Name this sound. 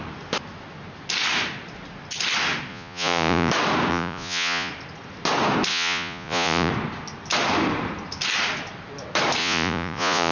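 gunshot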